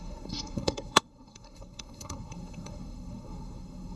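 Steady low hum of a car idling, heard inside the cabin. Two sharp clicks come a little after half a second in, then lighter clicks and knocks as a camera is handled.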